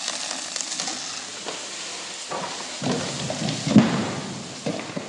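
Dry coconut palm falling: a long crackling, swishing rush as the trunk and fronds come down, then a heavy crash about three and a half seconds in as it hits the ground.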